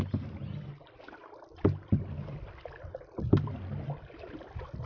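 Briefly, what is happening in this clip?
Small wooden boat being paddled on a river.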